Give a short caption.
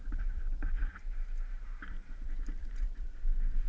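Mountain bike descending a dirt downhill trail, heard through a helmet-mounted action camera: a steady low wind rumble on the microphone, hissing tyre noise on dirt that swells and fades, and many short rattling knocks from the bike over rough ground.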